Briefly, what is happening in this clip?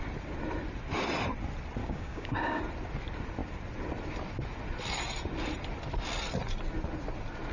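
Short scraping and rustling sounds with a few sharp clicks, over a steady low rumble: a climber's via ferrata carabiners and steel cable, boots and gear moving on limestone rock.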